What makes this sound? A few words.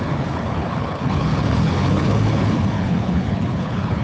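tractor engine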